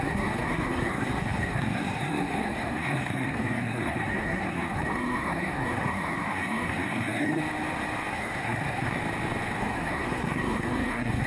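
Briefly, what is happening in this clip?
SK modified race car's small-block V8 engine at racing speed, heard from on board, its note rising and falling as the car laps, with a steady high whine alongside.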